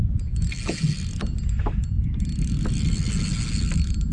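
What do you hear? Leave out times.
Fishing reel being cranked, its gears whirring and clicking as line is retrieved, over a steady low rumble.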